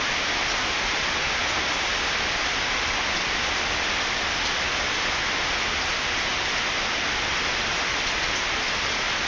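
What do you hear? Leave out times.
Heavy rain falling steadily on trees, lawn and a puddled paved driveway: an even, unbroken hiss.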